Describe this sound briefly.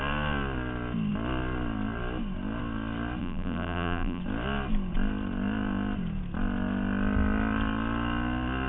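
2002 Yamaha YZ250F dirt bike's four-stroke single-cylinder engine revving up and down over and over under riding load.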